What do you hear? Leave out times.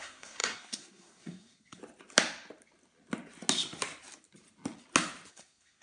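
A cardboard shipping box being cut open and unpacked: scissors slitting packing tape, with cardboard flaps and packaging rustling and scraping in irregular bursts. Several sharp knocks come as boxes are handled and set down on a wooden table.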